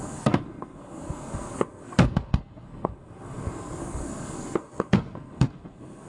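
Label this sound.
fireworks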